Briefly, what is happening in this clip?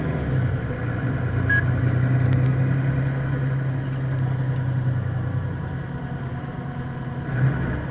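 Mercedes-Benz Citaro city bus idling at a stop, its engine giving a steady low hum.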